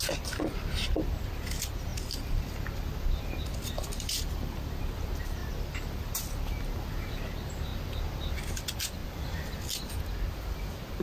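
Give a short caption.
Small folding knife's carbon-steel blade cutting and peeling an apple on a wooden cutting board: scattered light clicks and crunches as the blade goes through the fruit and taps the board.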